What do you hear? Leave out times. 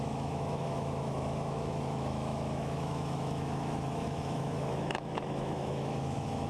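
A demolition-derby combine's engine running hard and steady, heard from inside its cab.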